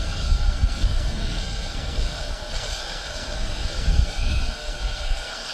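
Steam train running with a steady low rumble, and a faint, brief high note about three and a half seconds in.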